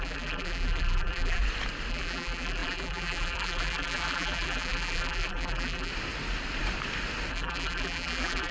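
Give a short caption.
Rushing whitewater of a Colorado River rapid at about 1200 cfs, a steady roar of breaking waves around a kayak running through it, with a low rumble underneath.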